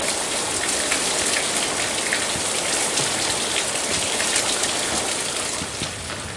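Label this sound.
waterfall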